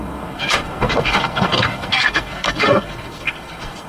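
Irregular metallic clicks and knocks, some briefly ringing, as a flat steel bar is positioned and marked in a manual flat-bar bender and its backstop screw is wound in. The clicks come mostly in the first three seconds, then it goes quieter.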